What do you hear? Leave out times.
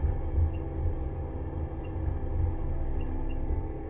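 Pellenc Optimum grape harvester heard from inside its cab while harvesting along a vine row: the engine and machinery run with a steady low drone and a hum of several steady tones, with faint short high ticks now and then.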